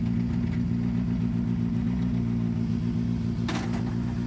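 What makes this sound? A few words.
rally car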